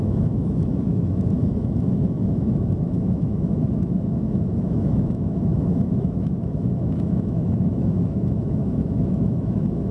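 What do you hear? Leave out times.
Steady low rumble inside the cabin of an Airbus A330-300, its General Electric CF6 engines running at low power while the aircraft is on the ground.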